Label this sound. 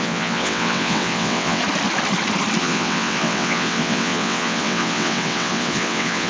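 stream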